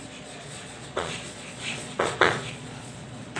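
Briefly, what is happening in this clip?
Chalk writing on a blackboard: faint, short taps and scrapes in irregular clusters as letters are formed.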